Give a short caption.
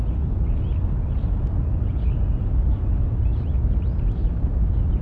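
Small birds chirping in short, frequent calls over a steady low outdoor background rumble.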